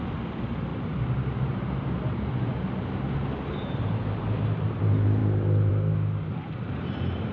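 Motorcycle engine running under way in city traffic, under a steady rush of wind and road noise. The engine revs up and gets louder about four seconds in, then eases off again a couple of seconds later.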